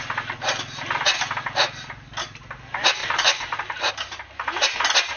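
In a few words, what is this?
hand tools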